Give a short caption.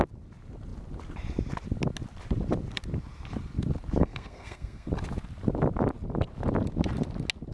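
Footsteps scuffing and knocking on a rocky path, coming at an irregular pace on the way down, with wind buffeting the microphone.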